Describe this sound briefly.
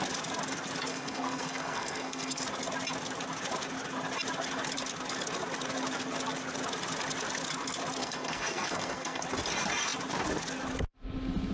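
Hand-pumped hydraulic pipe bender at work: irregular clicks and knocks from the bottle jack's pump handle and the metal tube under bending, over a steady low hum.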